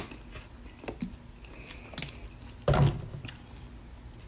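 Light clicks and taps of a metal spoon against a plastic dumpling tray, with one louder thud about three seconds in.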